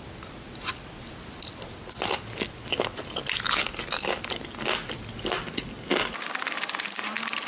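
A person chewing spicy chicken feet (buldakbal) close to the microphone: scattered, irregular sharp crunching and wet chewing clicks, with a quicker run of small clicks in the last couple of seconds.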